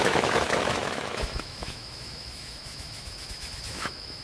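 Rain pattering on a tent for about a second and a half, then a cut to quieter surroundings where an insect trills steadily at a high pitch. A soft click comes near the end.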